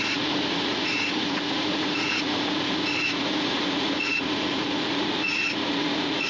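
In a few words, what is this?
panel saw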